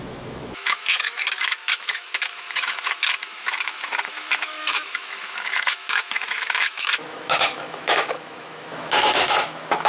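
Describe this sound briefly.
Clear adhesive tape being pulled off the roll and pressed over the corners of a wooden dovetail box.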